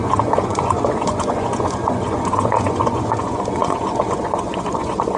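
Water boiling gently in a glass test tube heated over an alcohol burner, with a boiling rod in it: faint, irregular little pops and ticks of bubbles, several a second. The boiling rod keeps the boil even, so the water does not spurt or splash.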